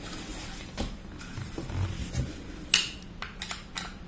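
Cloth rubbing over a Makarov pistol, then a sharp metallic click about three seconds in and a few lighter clicks as the pistol is handled.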